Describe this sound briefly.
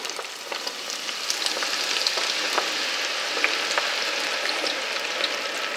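Diced ginger, red onion and garlic dropped into hot oil in a copper saucepan and deep-frying.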